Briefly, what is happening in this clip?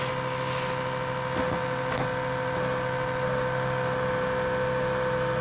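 A small elongated vibrating device buzzing steadily under a duvet.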